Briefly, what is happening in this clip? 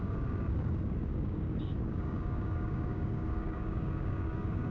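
Yamaha R15 sport bike's single-cylinder engine running at a steady high speed under heavy wind rush.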